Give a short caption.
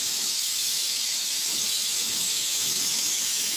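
Brass-handled gas torch burning with a strong, steady hissing flame while it heats a copper air-conditioner pipe red-hot.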